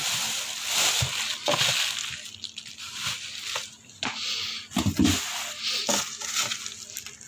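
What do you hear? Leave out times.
Plastic packaging wrap crinkling and rustling in irregular bursts as it is handled, with a few sharp knocks.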